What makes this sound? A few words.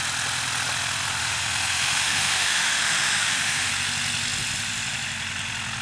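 airplane engine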